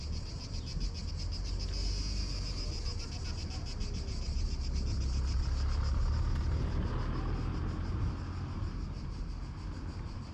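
Cicadas buzzing in a steady, fast-pulsing drone, while a car passes, loudest about six seconds in.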